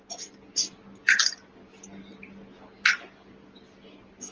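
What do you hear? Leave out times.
Egg being cracked and its shell handled over a small plastic bowl: a few short, sharp clicks and taps.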